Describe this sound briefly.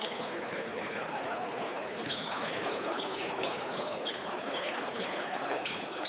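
Crowd noise in a basketball gymnasium: spectators' voices and shouts echoing in the hall, with ball bounces and short sneaker squeaks on the hardwood floor.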